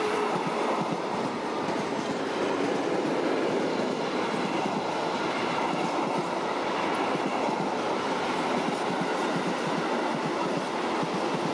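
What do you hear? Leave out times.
Long freight train of open and tank wagons rolling past at close range behind an ÖBB Taurus electric locomotive.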